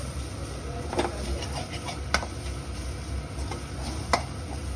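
A metal utensil knocks sharply against a cooking pan four times at uneven intervals, over a steady low hum.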